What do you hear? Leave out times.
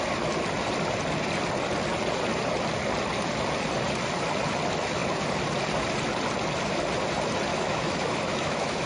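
Small creek waterfall pouring over rock and splashing into the pool below: a steady, even rush of water.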